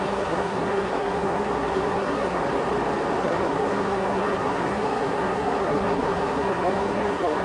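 Steady hum and hiss of a running fan, even in level with no breaks.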